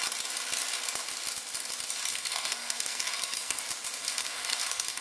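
Shielded metal arc (stick) welding: the covered electrode's arc crackling steadily, full of sharp pops.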